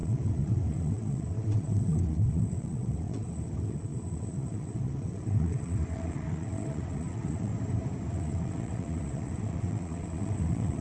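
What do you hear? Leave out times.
Mercedes-Benz Actros 1853 truck's V8 diesel engine running steadily under way on the motorway: a continuous low drone with a faint steady whine above it.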